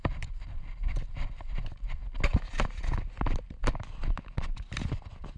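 Hurried footsteps through dry leaves and weeds, a rapid uneven run of crunches and knocks, over a steady low rumble of wind and handling on the camera's microphone.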